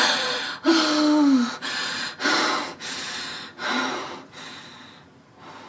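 A woman sobbing: a series of gasping, shaky breaths with short whimpering wails, one falling in pitch in the second second, growing weaker and fading out toward the end.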